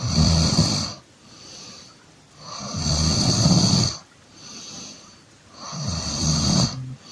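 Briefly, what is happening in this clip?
A sleeping man snoring.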